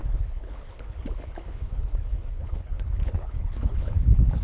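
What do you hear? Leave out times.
Wind buffeting the camera's microphone: an uneven low rumble that swells and dips, with faint scattered ticks over it.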